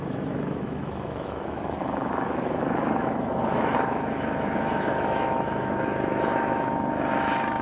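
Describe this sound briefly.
Airbus AS365 N3 Dauphin helicopter coming in to land: its twin turbine engines, main rotor and Fenestron tail rotor run with a steady rapid rotor beat and a turbine whine. It grows gradually louder as it approaches.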